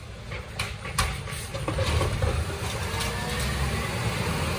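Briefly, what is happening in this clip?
Side-loading garbage truck setting an emptied wheelie bin back down.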